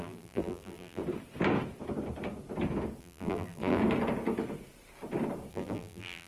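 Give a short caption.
Clunks and knocks of a car door and bodywork being handled.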